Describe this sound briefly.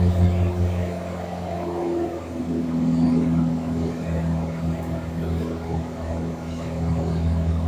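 Piper PA-28-160 Warrior's four-cylinder piston engine and propeller droning steadily in cruise, heard from inside the cabin.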